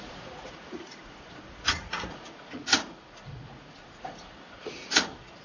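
A few sharp clicks and knocks of a portable gas cooker being handled and lit, over a steady low hiss. The burner itself runs almost silently.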